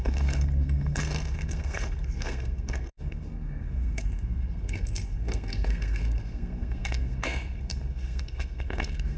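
Handling noises: plastic packaging crinkling and scattered clicks of plastic and brass fittings as a pressure-washer spray gun and lance are handled, with one sharp click near the end. A low steady hum runs underneath, and the sound drops out for a moment about a third of the way in.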